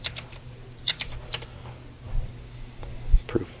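Computer keyboard keystrokes and mouse clicks, a scatter of short sharp clicks, some in quick pairs, with a couple of dull low knocks in the second half.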